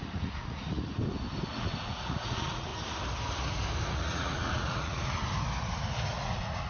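Jet engines of a Boeing 737 MAX 8 landing and rolling out on the runway: a steady roar that swells to its loudest about halfway through, with a whine falling in pitch as the airliner passes.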